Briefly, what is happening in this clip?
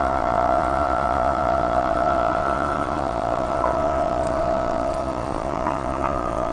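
Transperth A-series electric multiple unit heard from inside the carriage: the motor whine falls steadily in pitch as the train slows, over the rumble of the wheels on the track.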